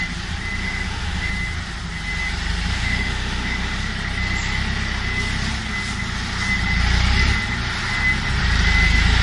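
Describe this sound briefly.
Loaded Isuzu six-wheel dump truck reversing: its high reversing beeper repeats steadily over the low diesel engine rumble.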